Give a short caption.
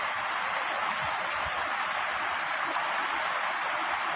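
Shallow mountain stream rushing and splashing over boulders, a steady even rush of water.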